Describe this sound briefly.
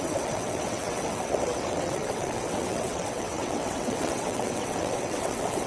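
Fast-flowing water rushing steadily down a narrow concrete-edged irrigation channel, an even, unbroken rush.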